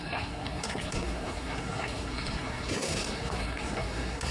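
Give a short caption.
Papdi deep-frying in hot oil in a steel kadhai: a faint sizzle with many small scattered pops.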